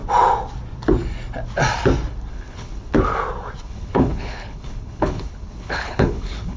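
Rhythmic thumps about once a second from a high-knee exercise with a tossed rock: feet landing on a wooden deck and the rock being caught in the hands, with heavy breathing between.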